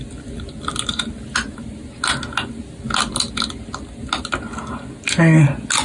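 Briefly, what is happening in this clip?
Byte clear plastic aligner trays being prised at the teeth with fingertips: an irregular run of sharp little clicks and wet snaps as the tight-fitting trays resist coming off.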